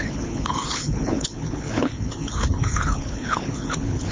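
Flaky freezer frost being bitten and chewed: a run of crisp, irregular crunches.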